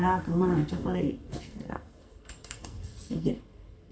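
A woman speaking for about a second and a half, then a short voiced sound near the end. Between them the room is quiet apart from a few soft clicks.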